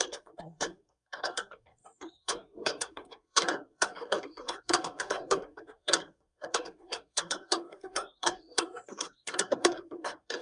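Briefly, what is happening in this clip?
Ratchet wrench clicking in quick runs as a bolt is backed out.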